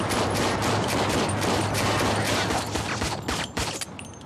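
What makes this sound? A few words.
gunfire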